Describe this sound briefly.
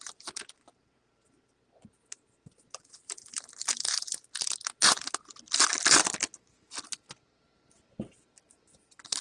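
Trading-card pack wrappers crinkling and tearing by hand, in short bursts of crackle with pauses between as packs are opened and cards handled.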